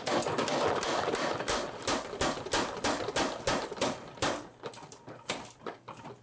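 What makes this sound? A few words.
power hammer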